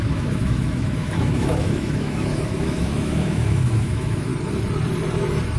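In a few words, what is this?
road traffic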